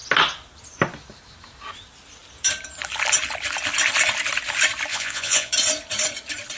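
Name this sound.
stirring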